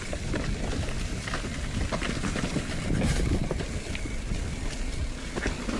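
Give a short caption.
Mountain bike rolling fast downhill on a rocky, leaf-covered trail: steady wind rumble on the handlebar-mounted camera, tyre noise and short rattles of the bike.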